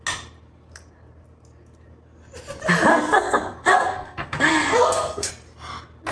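Forks clicking against plates a few times, then, about two and a half seconds in, girls laughing with wordless vocal sounds for about three seconds as they taste the food.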